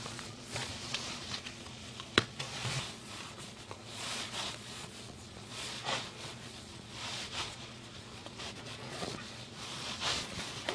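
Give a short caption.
Gloved hands working electrical cable in a chased-out wall. Irregular clicks and knocks throughout.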